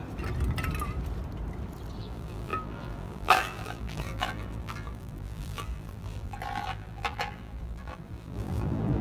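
Empty metal cans clinking and clattering as they are handled and dropped into a plastic trash bag, with a sharp clank about three and a half seconds in. A low rumble runs underneath and grows louder near the end.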